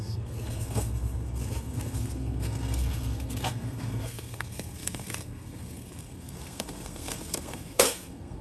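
Scattered crinkles and clicks of hands handling yams on a plastic-covered shelf, over a low steady hum, with one sharper knock about seven and a half seconds in.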